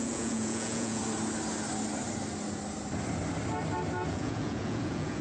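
Street traffic with buses, a minibus and motorcycles passing, their engines running. About three and a half seconds in, a vehicle horn gives a short burst of rapid beeps.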